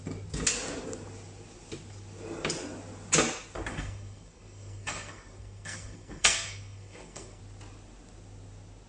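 A tall kitchen cabinet door and its pull-out pantry unit of chrome wire baskets being opened: a series of clicks and knocks, the loudest about three and a half and six and a half seconds in, over a steady low hum.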